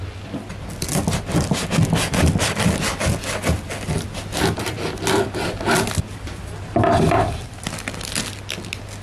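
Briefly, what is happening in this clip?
A knife sawing through the crisp crust of a freshly baked round loaf on a wooden board, a dense run of crackling crunches.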